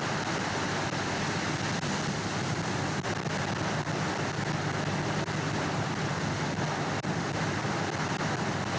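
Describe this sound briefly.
Loud, steady static hiss with a faint low hum band, unbroken and unchanging, in place of the lecture audio: no speech comes through although the preacher is still talking.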